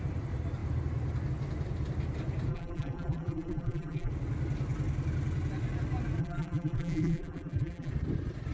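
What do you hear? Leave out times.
Container freight train wagons rolling past on the rails, a steady rumble and clatter of wheels on track.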